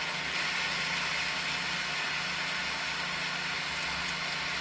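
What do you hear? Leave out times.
Water in a stainless steel saucepan of sweet corn kernels heating on the stove and coming up to the boil.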